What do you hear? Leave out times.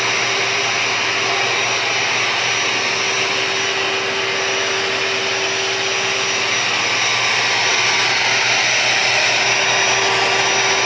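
Small electric air pump running steadily, blowing air into the ring of an inflatable family pool through its valve.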